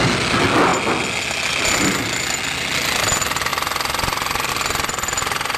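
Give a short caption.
Handheld jackhammer hammering steadily and rapidly into very hard concrete around steel rebar, chipping away a concrete post.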